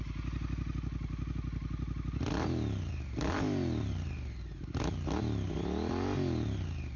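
Triumph Thruxton 1200 R's 1200 cc parallel-twin engine with the catalytic converter removed, idling steadily and then revved: several quick throttle blips from about a third of the way in, the revs rising and falling each time.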